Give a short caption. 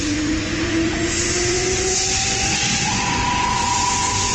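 Multi-spindle woodworking CNC router's spindle motors spinning up.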